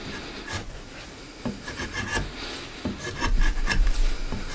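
Condor Heavy Duty Kukri's steel blade shaving a wooden board: short, dry scraping strokes of edge on wood. The strokes grow louder and heavier for the last second and a half.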